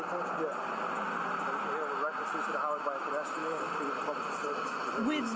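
Two men talking, their voices muffled and half buried under a steady noise of highway traffic, picked up by a camera resting on a police cruiser's roof.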